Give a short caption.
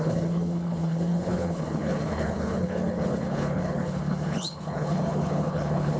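Ferrari FXX K's V12 engine idling steadily, its note wavering slightly up and down.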